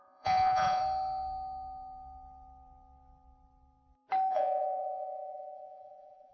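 Two-note ding-dong chime in the style of a doorbell, sounding twice about four seconds apart: a higher note followed at once by a lower one, each ringing on and fading away.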